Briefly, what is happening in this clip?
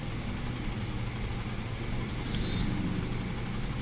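Low room tone: a faint steady low hum with hiss, with a few brief, faint high blips scattered through it.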